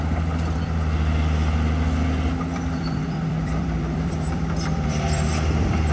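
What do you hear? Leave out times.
Komatsu D51PX crawler bulldozer's diesel engine running under load as it pushes soil. The engine note rises and falls as the load changes, with occasional metallic clanks.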